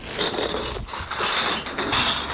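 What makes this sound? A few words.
bottle bags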